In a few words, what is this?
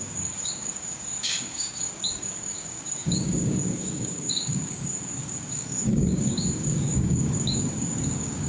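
crickets, thunder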